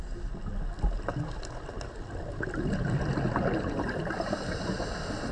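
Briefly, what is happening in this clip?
Steady, muffled water noise with gurgling bubbles, as recorded by a camera underwater on a scuba dive, with a few knocks.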